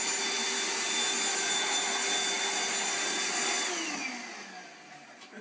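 Red handheld vacuum cleaner running at full speed with a steady high whine, switched off about three and a half seconds in, its motor whine falling in pitch as it winds down.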